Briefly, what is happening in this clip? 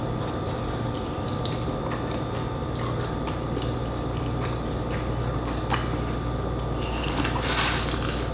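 Close-up eating sounds: biting and chewing soft, sauce-coated seafood-boil food, including corn, with wet mouth clicks and squishes. A few clicks are louder, spread through. A steady low hum runs underneath.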